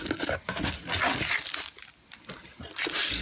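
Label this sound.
plastic bag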